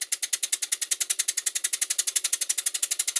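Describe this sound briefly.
Stuart 5A model steam engine running on compressed air, giving rapid, evenly spaced exhaust puffs at a steady speed.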